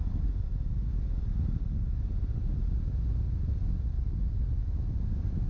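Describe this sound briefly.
BMW F700GS's 798 cc parallel-twin engine running at road speed under a steady low rumble of wind and road noise on the handlebar-mounted action camera's microphone.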